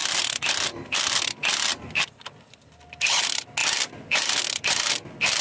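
Socket ratchet on a long extension clicking in repeated short strokes, about two a second with a brief pause partway through, as an engine mount bolt is run down tight.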